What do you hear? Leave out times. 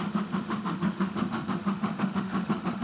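GWR Manor-class two-cylinder 4-6-0 steam locomotive working a passenger train under steam, its exhaust beating in a rapid, even rhythm as it approaches.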